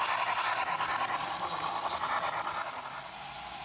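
Model steam locomotive and train running past on the layout track: a steady whirring rumble of wheels on rails with fast fine clicking, fading away about three seconds in as it moves off.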